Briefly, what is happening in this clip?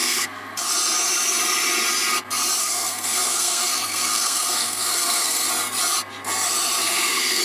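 An electric abrasive tool, sanding or grinding, running with a steady hum.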